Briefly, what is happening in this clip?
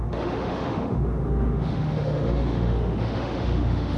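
Aerial combat sound: gunfire and explosions over a steady drone of aircraft engines, with a couple of falling whines like a diving plane.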